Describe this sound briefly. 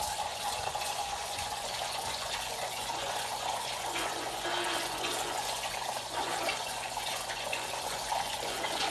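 Water fountain built from old plumbing fixtures, running: a steady stream of water pouring from a faucet spout and splashing into metal funnels and cups.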